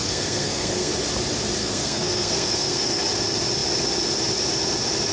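Diamond CNC tool spinning on a granite CNC router spindle while an abrasive dressing stick is pressed against it and swept along, mostly dry: a steady grinding hiss with a high whine. The whine grows stronger about two and a half seconds in as more pressure is applied to dress the tool.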